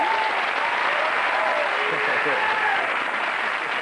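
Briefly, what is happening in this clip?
Studio audience applauding steadily.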